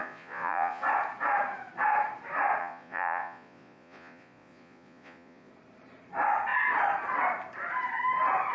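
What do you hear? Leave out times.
Five-week-old puppies barking and yelping in play, high and yappy.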